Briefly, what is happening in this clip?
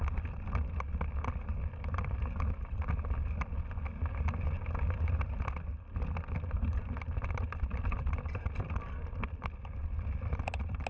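Mountain bike riding fast over a rocky dirt trail, heard through a handlebar-mounted camera: a steady low rumble of wind and vibration with continual rattling and clatter from the bike jolting over stones.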